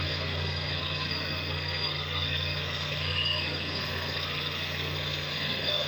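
Electric arc welding crackling steadily on a cracked main-engine exhaust valve housing, over a steady low machinery hum.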